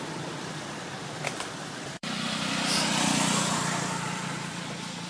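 Steady outdoor background noise: a broad hiss with a faint low hum. It drops out for an instant about two seconds in, then swells louder for a second or two before easing off.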